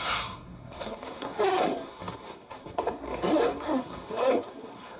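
Zipper on a fabric backpack being pulled in several short rasping strokes, the first and loudest about one and a half seconds in.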